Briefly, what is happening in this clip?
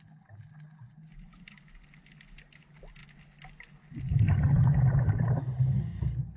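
Scuba diver breathing through a regulator, heard underwater.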